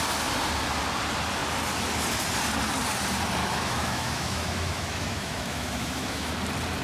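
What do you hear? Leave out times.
Cars passing on a rain-wet street, their tyres hissing on the wet road, over a steady hiss of rain.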